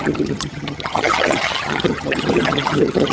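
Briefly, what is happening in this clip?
Wind buffeting the microphone with a steady low rumble, over irregular splashing and lapping of choppy water against a moving kayak's hull.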